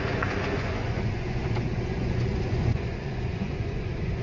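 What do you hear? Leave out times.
Steady engine and road rumble of a moving car, heard from inside the cabin.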